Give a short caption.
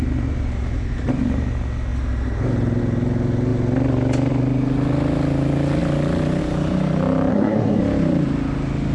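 Honda Africa Twin Adventure Sports' parallel-twin engine under way on a gravel track. Its pitch climbs and drops several times with throttle and gear changes.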